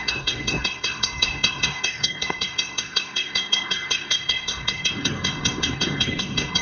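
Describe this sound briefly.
Level-crossing bell ringing in quick, even strokes as a CN freight approaches. The lead EMD SD70M-2 locomotive's air horn sounds long, long, short, long, the standard grade-crossing signal, each blast louder as it nears.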